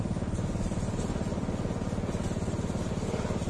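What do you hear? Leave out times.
Pressure washer running: a steady low motor hum under the hiss of the high-pressure water jet hitting a motorcycle.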